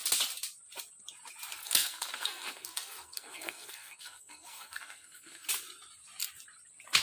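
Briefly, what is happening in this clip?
Footsteps squelching and sloshing through mangrove swamp mud and shallow water, with a few sharp snaps or knocks between the steps.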